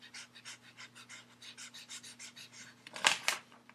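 Red felt-tip marker scribbling back and forth on a sheet of paper, quick scratchy strokes about six a second, with two louder scrapes of the paper a little after three seconds in.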